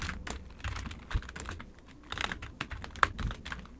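Typing on a computer keyboard: a quick, uneven run of keystroke clicks as code is entered.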